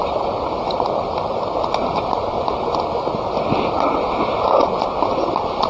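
Steady rush of a river with scattered sharp clicks and pops at irregular intervals. The loudest click comes about four seconds in, followed by a quick cluster of small ones.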